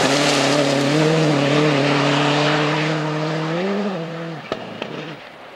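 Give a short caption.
Two turbocharged World Rally Cars pass one after the other on a snowy stage, each engine revving hard with its pitch rising and dropping through gear changes, over a rushing noise of tyres on snow.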